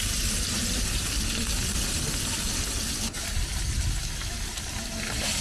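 Mullet sizzling as it fries in hot oil in a shallow pan, a steady crackling hiss. A single sharp tick comes about three seconds in.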